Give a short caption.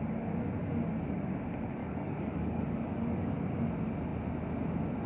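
Cabin noise aboard a VDL Citea LLE city bus under way: its natural-gas Cummins ISB6.7 engine running with a steady low hum under road and tyre noise.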